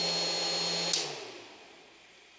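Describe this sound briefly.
OSP Tiger Claw 1500 W pure sine inverter running at about full load with a space heater on high, a steady fan hum with high whines.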